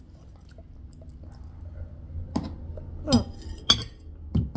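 A metal spoon clinking and scraping on a ceramic plate and a drinking glass knocking on the table. The sounds come as a few separate sharp clinks in the second half, after a quiet start.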